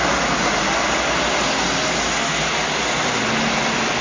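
Traffic on a wet street: red double-decker buses passing, with engine rumble and steady tyre hiss on the wet road. A steady low hum joins about three seconds in.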